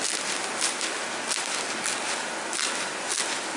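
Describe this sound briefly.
Crust of a baked mini baguette crackling as a gloved hand squeezes it.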